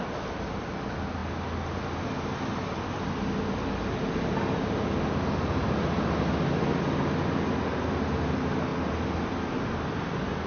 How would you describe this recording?
Barcelona, Avinguda del Portal de l´ Angel, vor dem El Corte Ingles mit der quietschenden Tür